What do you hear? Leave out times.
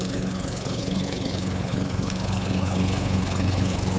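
Lawn mower engine running steadily, growing louder as it comes closer.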